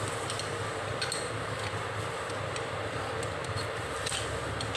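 A few faint, scattered clicks and light taps from steel wrenches being handled, over a low steady hum.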